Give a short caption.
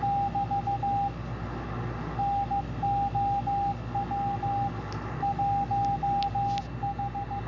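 Morse code (CW) from W1AW on 3581.5 kHz, heard from a shortwave receiver.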